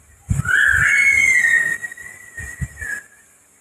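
A whistle: one high tone that slides up and then holds for about three seconds with a hiss above it, ending a little after three seconds. A few soft low knocks are heard with it.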